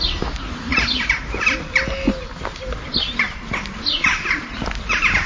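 Small birds chirping busily: many short, quick chirps in close succession over a low steady rumble.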